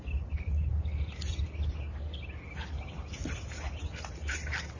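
Footsteps and dogs' paws rustling and crunching over dry, patchy grass: a scatter of soft crackles that grows busier a little past halfway, over a low rumble on the microphone.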